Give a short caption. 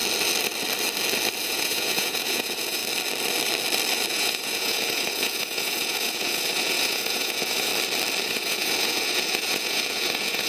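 Gasless MIG welding with self-shielded flux-cored wire: a continuous crackling arc that runs without a break while a fillet weld is laid in the flat position. The arc is stable but throws a lot of spatter, and the welder is on straight polarity.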